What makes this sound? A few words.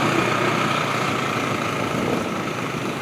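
engine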